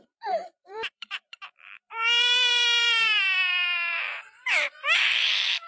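Common myna calling: a run of quick clicks and short chirps, then a single pitched note about two seconds long that sags slightly in pitch, then a harsh, hissing screech near the end.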